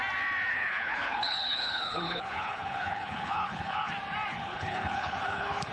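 Stadium crowd noise with a referee's whistle blown once, a single shrill steady note about a second long, starting about one and a half seconds in.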